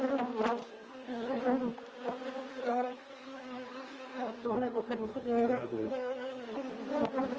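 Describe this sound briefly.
Honeybees buzzing loudly over an opened hive, a steady drone with the pitch of single bees wavering as they fly close past. The colony is stirred up to the point of borderline robbing. A few light knocks sound now and then.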